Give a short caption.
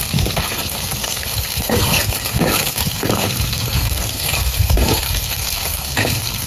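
Cubes of sheep tail fat sizzling as they fry in a wide metal pan, stirred with a perforated steel skimmer that clinks and scrapes against the pan several times.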